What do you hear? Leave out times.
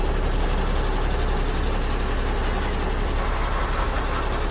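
Heavy diesel engine idling steadily with a deep, even hum.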